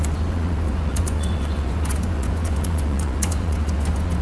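Computer keyboard typing: a run of irregular key clicks over a steady low hum.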